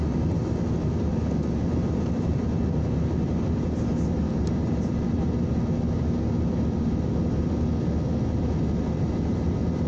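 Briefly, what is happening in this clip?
Steady roar inside a jet airliner's cabin during the climb after takeoff: turbofan engine and airflow noise heard at a window seat beside the wing engine, with a steady low hum and a faint high whine over it.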